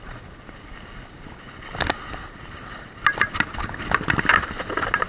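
Mountain bike rattling over bumps on a trail: irregular sharp clacks and knocks, a single one about one and a half seconds in, then a dense run of them from about three seconds in.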